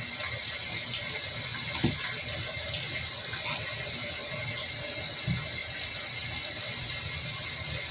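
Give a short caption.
Steady recorded rain sound from a sound machine: an even hiss of falling water.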